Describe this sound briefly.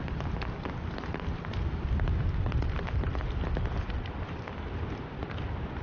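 Rain pattering on an umbrella overhead, a steady hiss with many separate sharp drop taps.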